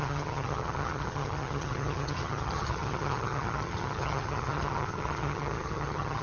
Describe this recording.
a soundscape. distant traffic, close dried grass and some occasional shooting